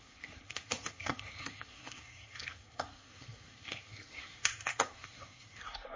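A cat chewing on the bristles of a plastic hairbrush: irregular sharp clicks and crunches of teeth on the bristles. In the last two seconds the sound turns duller and muffled.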